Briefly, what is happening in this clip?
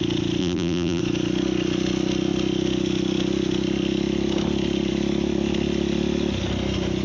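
Yamaha YFZ450 quad's single-cylinder four-stroke engine running under way at a mostly steady throttle.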